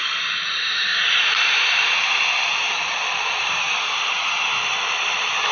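Small AM/FM kit radio's speaker giving out steady hiss and static, tuned between stations, with a single click about a second in.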